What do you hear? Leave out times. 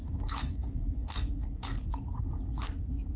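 A person chewing and biting mouthfuls of Indomie noodles and Spam.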